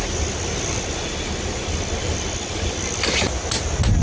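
A steady low rumble, then a few sharp knocks about three seconds in and a heavier thump near the end.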